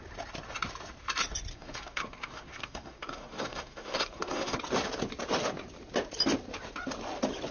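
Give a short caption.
Metal tyre levers clinking and scraping against a spoked motorcycle wheel rim as the first bead of a tyre is levered onto it. Irregular knocks and clicks.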